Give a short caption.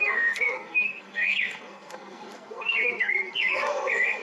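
Birds chirping and whistling in several bursts of short, quick calls that slide up and down in pitch.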